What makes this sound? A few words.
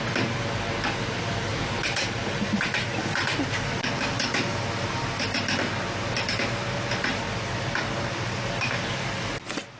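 nail gun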